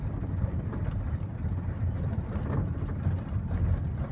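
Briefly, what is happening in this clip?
A vehicle driving along a paved road, heard from inside the cab: a steady low rumble of engine and tyres.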